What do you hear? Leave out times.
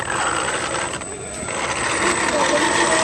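Electric motor and gears of an RC scale crawler truck running as it drives through a muddy water-filled rut.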